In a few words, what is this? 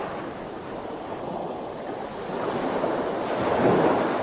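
sea waves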